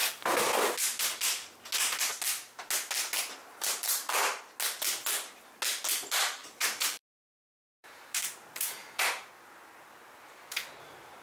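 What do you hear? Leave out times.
Rapid, irregular hand slaps and claps, sharp smacks of skin on skin, a dozen or more in quick succession.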